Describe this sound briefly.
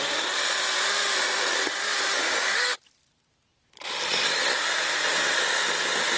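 NaTiddy battery-powered mini chainsaw cutting through a Leyland cypress branch: the electric motor and chain run under load with a wavering pitch.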